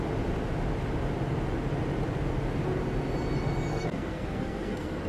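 Steady road and engine noise inside a car's cabin at highway speed, with tyres running on a cleared expressway. A faint, brief high whine comes about two-thirds of the way in.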